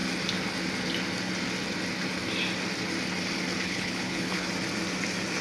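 Chicken roast simmering and sizzling in a pan of thick gravy: a steady hiss with a few small pops.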